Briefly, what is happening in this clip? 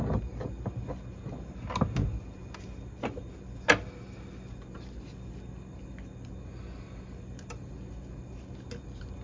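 Handling sounds at a bench vise.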